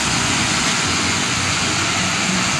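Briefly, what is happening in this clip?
Bus engine running as the bus moves slowly through the station.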